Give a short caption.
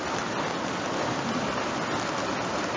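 Floodwater gushing from storm-drain outfalls onto the beach, a dense, steady rushing.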